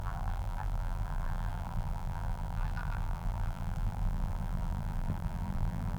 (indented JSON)
{
  "title": "Moorlinse, Berlin Buch - near the pond, ambience",
  "date": "2020-12-24 02:19:00",
  "description": "02:19 Moorlinse, Berlin Buch",
  "latitude": "52.64",
  "longitude": "13.49",
  "altitude": "50",
  "timezone": "Europe/Berlin"
}